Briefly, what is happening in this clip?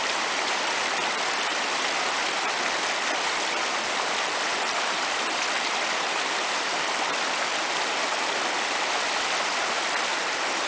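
Fast-flowing mountain creek rushing over rocks.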